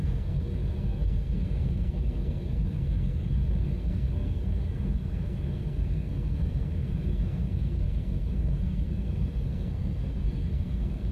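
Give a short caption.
Steady low rumble of a train rolling through a level crossing, heard from inside a car waiting at the crossing.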